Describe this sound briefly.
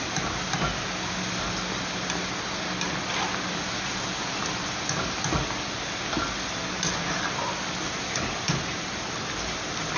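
Potato fries deep-frying in hot oil, a steady sizzle, with scattered light clicks and scrapes as a wire skimmer lifts them out against the pan and steel bowl.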